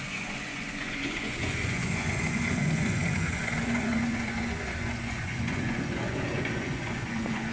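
Hornby L&Y Pug 00 gauge model locomotive running along the track: the hum of its small electric motor and its wheels on the rails, getting louder from about a second in as it comes close.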